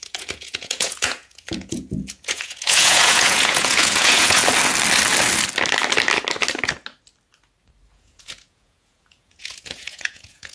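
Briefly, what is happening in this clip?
Plastic piping bags crinkling and being snipped open with scissors.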